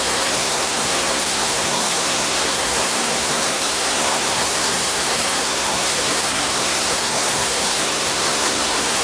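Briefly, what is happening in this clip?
Floodwater from a brook swollen by heavy rain pouring over a weir and churning in the pool below: a loud, steady rush of water.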